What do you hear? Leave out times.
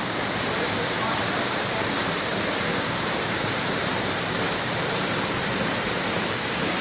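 Waterfall pouring over a rock ledge into a pool: a steady rush of falling and churning water.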